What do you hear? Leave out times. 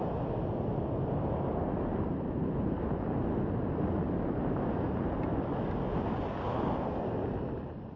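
Steady wind noise on the microphone of a camera carried in free paraglider flight, the airflow rushing over it without a break.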